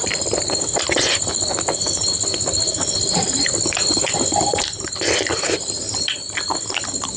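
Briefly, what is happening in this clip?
Close-up eating sounds: fingers squelching and mixing rice on a steel plate, with wet chewing and lip smacks coming as many short clicks. Behind them runs a steady high insect trill.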